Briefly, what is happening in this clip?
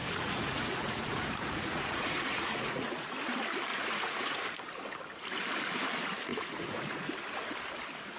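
Water lapping and splashing against the hull of a small boat in irregular swells.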